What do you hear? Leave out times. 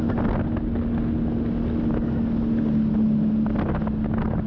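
Sea-Doo personal watercraft engine running steadily under way.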